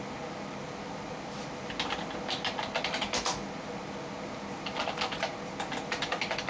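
Typing on a computer keyboard in two quick runs of key clicks, the second ending in one louder key strike, over a steady hiss.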